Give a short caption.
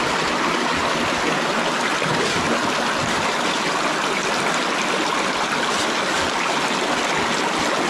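River water rushing steadily.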